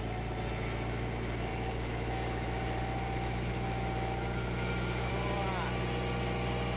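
Kubota tractor's diesel engine running steadily at a constant speed.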